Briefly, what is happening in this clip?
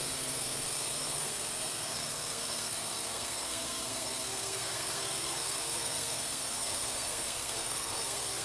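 Quadcopter drone's electric motors and propellers whining steadily in flight: several held tones over a high hiss.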